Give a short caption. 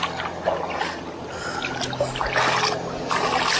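Shallow river water trickling and splashing, with irregular sharp splashes.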